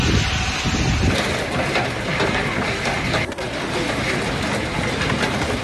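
Snowstorm wind buffeting the microphone with uneven gusts, which stop about a second in. After that comes a steady outdoor hiss with faint scattered clicks.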